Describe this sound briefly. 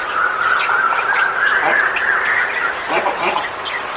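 Rose-ringed parakeet calling.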